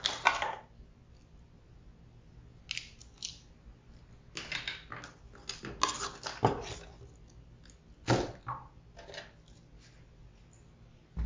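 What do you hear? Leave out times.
Cardboard packaging and a flat LAN cable being handled during unboxing: irregular rustling and scraping of the box flaps and foam insert.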